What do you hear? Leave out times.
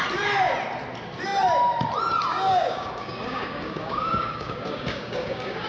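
Crowd voices echoing in a large indoor track arena.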